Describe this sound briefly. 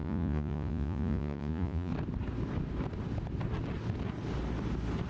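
Wind buffeting the microphone on a moving boat, over a low steady rumble of the boat's engine and water rushing past the hull.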